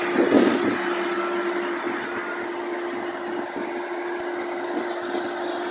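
Diesel engines running steadily: a constant hum with one held tone from idling heavy farm machinery close by and a Mercedes-Benz lorry approaching slowly. There is a brief louder burst about half a second in.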